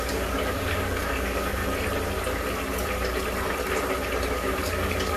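Maggi noodles boiling in a pot on the stove: a steady bubbling hiss, with a few faint clicks.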